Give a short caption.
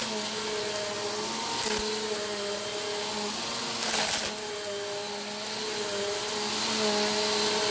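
Upright bagless vacuum cleaner running on carpet, a steady motor hum with its brushroll sucking up small plastic beads, which click and rattle sharply as they are pulled into the bin.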